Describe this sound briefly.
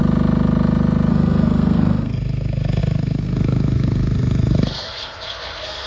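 Mini excavator's engine running steadily.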